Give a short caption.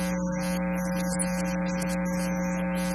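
Steady electrical hum: a low, unchanging drone with several fainter higher tones above it.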